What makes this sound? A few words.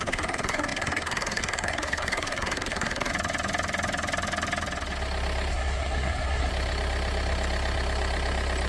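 tractor engine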